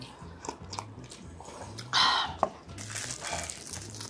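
Close-miked eating sounds: a loud slurp of ramen broth from a paper cup about two seconds in, then a crackly bite into a fruit sandwich near the end.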